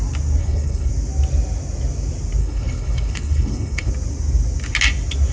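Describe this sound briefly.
Small clicks and rattles of a toy pickup truck being turned over in the hands.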